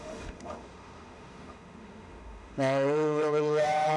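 A man's voice starts a loud chanted recitation about three seconds in, in long held notes, after a stretch of low background noise.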